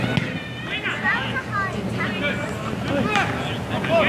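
Scattered shouting voices of players and sideline spectators at an outdoor game, with a single sharp knock about half a second in.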